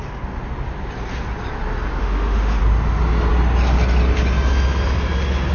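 A BKM 321 trolleybus pulls away from the stop and drives off. A low rumble swells about two seconds in, with a faint high electric whine above it.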